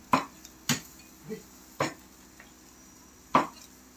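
Sharp knocks of a utensil on a barbecue grill, about five of them at irregular spacing.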